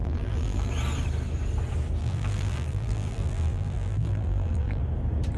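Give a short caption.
Interior cabin sound of a Mercedes V-Class diesel van pulling away at low speed: a steady low engine and road hum, with four short knocks spread across it.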